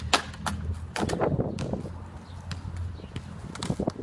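Skateboard wheels rolling over a hard court surface with a low rumble, broken by a run of sharp wooden clacks and knocks of the board being popped, landing and hitting the ground.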